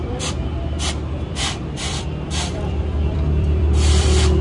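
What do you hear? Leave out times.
Short scraping or rubbing strokes, irregularly spaced, about fifteen in all, with a steady low hum beneath.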